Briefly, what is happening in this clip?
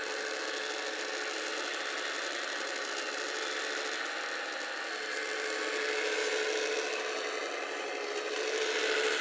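Hydraulic pump of a Wedico 1:14.5 scale RC CAT 345D excavator whining steadily as the model digs.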